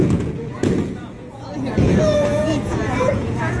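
Bowling alley: heavy thuds of bowling balls dropping onto the wooden lanes, one just at the start, another about a second in and a third near the middle, with a ball rolling down the lane and children's voices around.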